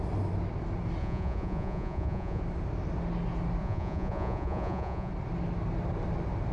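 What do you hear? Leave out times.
Toronto Rocket subway train running, heard from inside the car: a steady rumble of wheels on rail with a low motor hum.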